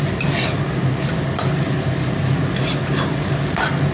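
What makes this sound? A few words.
stir-frying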